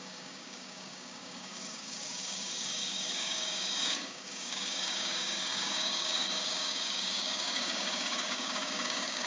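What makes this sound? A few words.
wood lathe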